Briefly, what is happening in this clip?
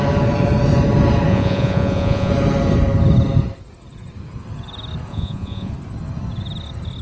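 Engines of a large four-engine radio-controlled model Lockheed Constellation droning as it flies past.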